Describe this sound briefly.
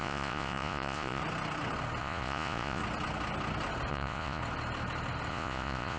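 Cummins 5.9-litre inline-six turbo diesel of a 1995 Ford F800 truck idling steadily.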